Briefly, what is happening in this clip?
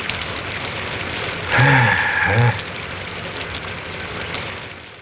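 Steady rain falling.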